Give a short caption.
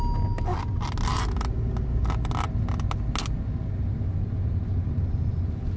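A thin plastic carry bag rustling and a clear plastic takeaway lid crackling and clicking as it is pried off a food container. Under it runs a low steady rumble from the car.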